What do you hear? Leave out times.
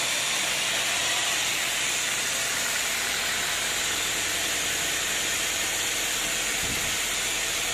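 Band sawmill running steadily, its blade sawing through a log.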